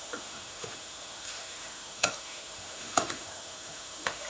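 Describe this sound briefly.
Metal spoon stirring runny cake batter in a glass bowl, clinking against the glass at irregular moments.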